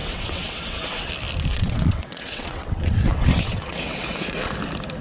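Spinning reel clicking and ratcheting, with the drag and gears working while a big fish pulls on the line. Two low rumbles about two and three seconds in are louder than the reel.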